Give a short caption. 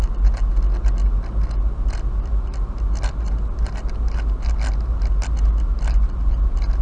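Car driving slowly, heard from inside the cabin: a steady low road rumble with frequent irregular clicks and rattles.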